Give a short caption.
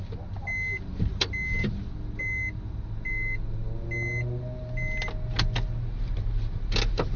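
A car engine idles in a steady low hum, heard from inside the cabin.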